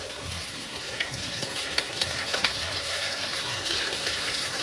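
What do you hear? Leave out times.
Marinated chicken pieces sizzling in a hot oiled frying pan as they are tipped in from a plate and stirred with a wooden spatula.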